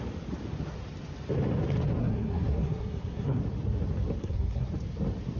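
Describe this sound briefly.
Thunder.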